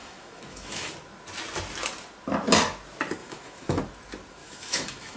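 Light handling sounds on a kitchen counter: about five short knocks and rustles as cream cartons and a pair of kitchen scissors are picked up and moved.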